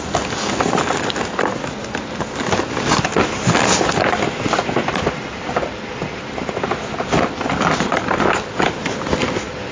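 A cardboard model-airliner box with a clear plastic window being picked up, turned over and set down: scattered crinkles, taps and rustles, coming in two busy stretches.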